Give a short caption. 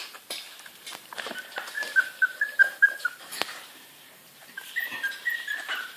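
Bichon Frise–Yorkshire Terrier cross puppy whimpering.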